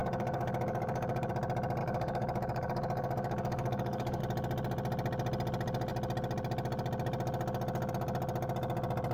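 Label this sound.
engine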